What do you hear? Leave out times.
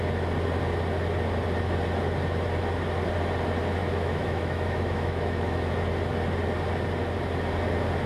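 Steady low drone of a Jabiru light aircraft's air-cooled piston engine and propeller, heard from inside the cockpit in flight.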